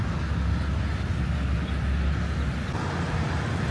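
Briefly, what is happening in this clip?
Street traffic: a steady wash of passing vehicles with engine hum.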